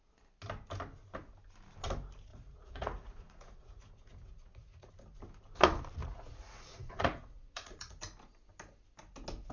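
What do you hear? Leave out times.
Screws being driven back into the side panel of a Bluetti EB150 power station with a hand screwdriver: scattered small clicks and rattles of screws and tool handling.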